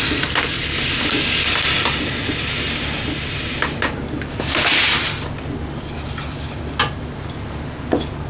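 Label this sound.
water tap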